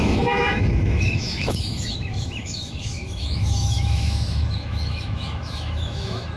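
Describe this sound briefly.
Road traffic with vehicle horns: short toots.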